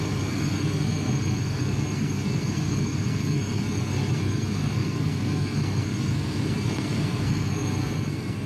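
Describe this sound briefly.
Steady cabin drone of an ATR 42-600's twin turboprop engines and propellers climbing after take-off, heard from inside the cabin beside the propeller.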